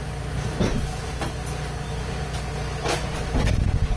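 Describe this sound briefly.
Scattered knocks and a rattle of something being handled.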